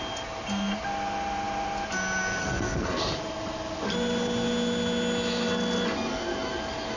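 Creality Ender 3 3D printer's stepper motors whining faintly as the axes move at the start of a print: a few separate moves, each a steady tone at its own pitch, the longest lasting about two seconds.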